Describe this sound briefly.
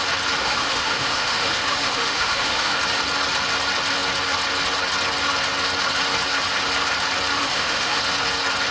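enMotion automatic paper towel dispenser's motor running continuously: a steady whir holding several even tones over a hiss, with no change in speed or level.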